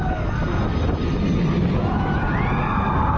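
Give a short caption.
Big Thunder Mountain Railroad mine train rumbling along its coaster track. Over the rumble come overlapping high, wavering screams from the riders.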